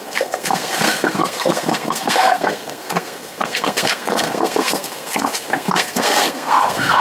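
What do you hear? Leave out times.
Pigs grunting in a pen with short, scattered sounds.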